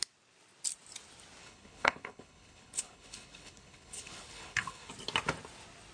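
Pliers nipping and breaking off thin wooden waste from around a cut-out wooden button: about eight quiet, sharp snaps and clicks at irregular intervals, several of them close together near the end.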